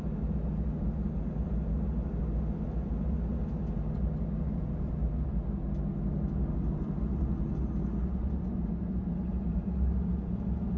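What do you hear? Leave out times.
Truck engine and tyre road noise heard from inside the cab while cruising at a steady speed on a paved highway: a steady low rumble that holds level throughout.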